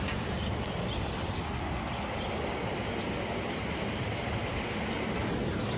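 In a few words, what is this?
rain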